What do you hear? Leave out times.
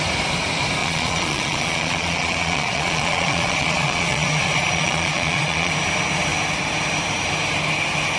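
Steady whine and rush of airliner jet noise at close range.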